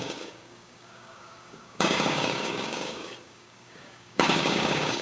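A spring door stop twanged by a kitten's paw, giving three buzzing boings that fade out: a short one near the start, a long, loud one about one and a half seconds in, and another about four seconds in.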